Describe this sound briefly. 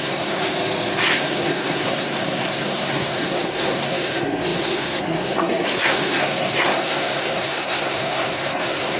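Compressed-air gravity-feed spray gun spraying paint.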